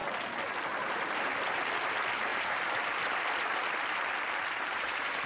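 Studio audience applauding, a loud, steady clapping.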